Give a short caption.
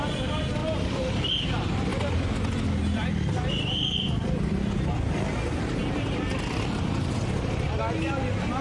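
Crowd voices over street traffic.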